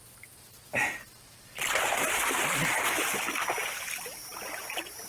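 A hooked bowfin thrashing at the water's surface, a loud burst of splashing starting about one and a half seconds in and dying away into sloshing over the next few seconds.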